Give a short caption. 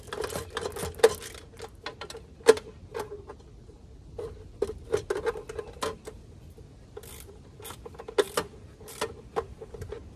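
A wrench working the bolts of a deer feeder's motor housing.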